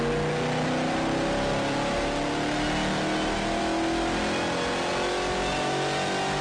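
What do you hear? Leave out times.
A C7 Corvette Stingray's 6.2-litre LT1 V8 runs at full throttle on a chassis dyno pull, its pitch climbing steadily as the revs rise. It breathes through a Hooker Blackheart catback exhaust with straight-through mufflers.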